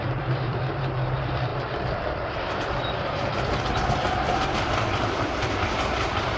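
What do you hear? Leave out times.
OO gauge model train running along the track.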